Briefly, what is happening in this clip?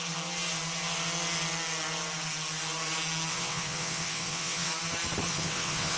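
A camera drone's electric motors and propellers hum steadily at one pitch.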